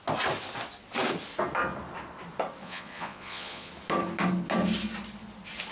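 A small hand plane shaving wood in quick, short strokes, then a few knocks with a brief ringing note as a thin wooden insert is pressed and tapped into a cast-iron bandsaw table about four seconds in.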